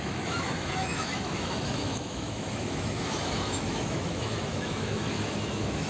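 Heavy fuel tanker truck, a UD Trucks Quester tractor with a multi-axle tank trailer, driving past at close range: steady loud diesel engine and tyre rumble.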